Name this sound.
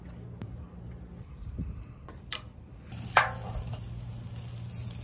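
knock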